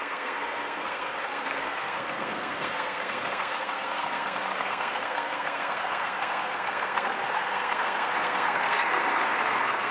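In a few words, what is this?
engine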